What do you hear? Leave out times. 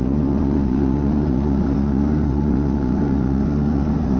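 Husky motorized snow tow (motor-dog) engine running steadily under load as it pulls two people over the snow, a loud even drone.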